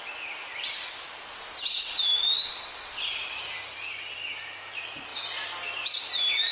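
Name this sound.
birds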